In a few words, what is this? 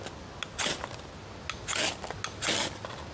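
ferro rod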